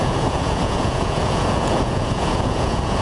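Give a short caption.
Steady wind rush and buffeting on a roof-mounted action camera on a Renault Clio 182 track car at speed, with a low rumble of road and engine noise underneath.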